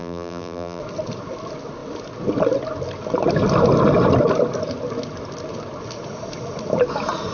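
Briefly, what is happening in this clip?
A scuba diver breathing through a regulator.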